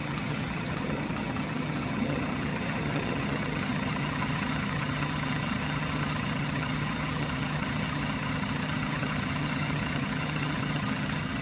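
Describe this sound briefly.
The MAN D0836 inline-six diesel of a Youngman JNP6120GR city bus idling steadily, heard from outside the bus.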